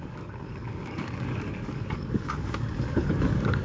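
Wheeled suitcases rolling over asphalt, a low rumble with a few sharp clicks and clacks, mixed with footsteps.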